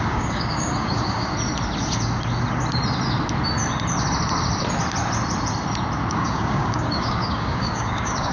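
Small birds singing: quick runs of high chirping notes over a steady rushing noise, with one sharp click about four and a half seconds in.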